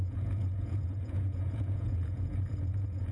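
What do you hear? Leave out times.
Steady, loud low rumble of wind buffeting and road vibration picked up by a GoPro Hero 2 in its housing, mounted on the seat post of a moving bicycle, with tyre noise from the wet road.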